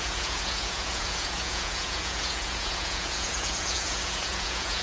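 Steady, even background hiss with no distinct sounds standing out.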